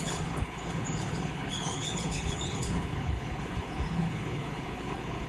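Steady low background hum and noise, with a few faint high chirps about one and a half seconds in.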